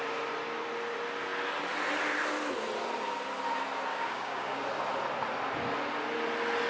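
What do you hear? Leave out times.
Several cars passing one after another on a race track, their engines revving up and changing gear as they drive by.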